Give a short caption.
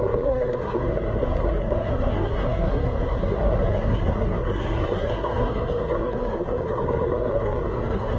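Electric go-kart's motor whining on the move, its pitch rising and falling again and again as the kart speeds up on the straights and slows for the corners, over steady rolling and tyre noise.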